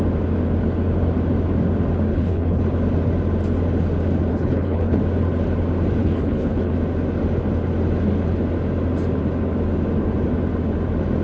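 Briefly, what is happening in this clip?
Cabin noise of a Mitsubishi Pajero Sport with its 2.4-litre diesel, cruising at motorway speed: a steady low drone of engine and tyre noise.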